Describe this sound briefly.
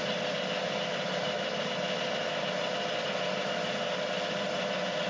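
A few clicks and knocks of tooling being handled at a milling machine.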